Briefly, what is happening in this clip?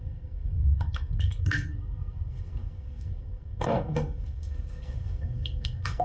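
Dough ingredients being handled in a ceramic mixing bowl.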